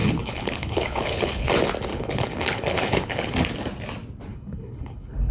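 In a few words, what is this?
foil wrapper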